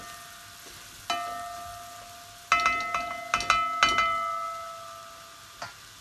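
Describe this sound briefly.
A black spoon stirring curry-seasoned onions and vegetables frying in oil, knocking against the side of an aluminium pot so that the pot rings after each knock.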